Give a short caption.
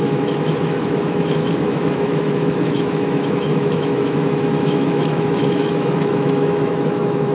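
Steady cabin noise of an Airbus A320 in descent, heard inside the cabin by a window seat: engine and airflow rumble with a steady hum carrying a couple of held tones.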